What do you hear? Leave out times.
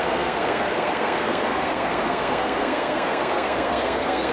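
Steady rush of flowing river water.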